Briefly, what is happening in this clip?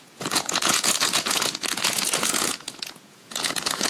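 A shiny plastic-foil blind-bag pack being torn open and crinkled in the hands, in three stretches of crackling with short breaks between them.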